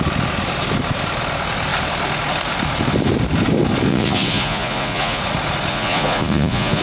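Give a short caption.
Diesel engine of a JCB backhoe loader running steadily as its backhoe arm digs and lifts soil.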